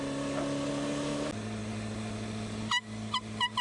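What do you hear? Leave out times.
Handheld canned air horn sounded in four bursts of two to four quick blasts. Underneath, a 2003 Kawasaki ZX-6R's inline-four engine runs at low speed, its pitch stepping up and down.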